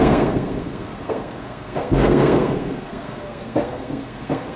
distant firework boom 4
This last one was (obviously) recorded on the 4th of July.
4-july, 4th-of-july, bang, battle, bomb, boom, bullet, explosion, fire-crackers, firecrackers, firework, fire-works, fireworks, fourth-of-july, gun, gunshot, july, july-4, loud-bang, loud-boom, missile, rocket, rockets, war